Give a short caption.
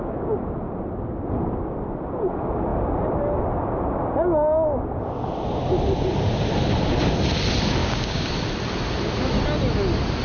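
Ocean surf breaking and washing over rocks, a steady rush of noise, with wind buffeting the microphone.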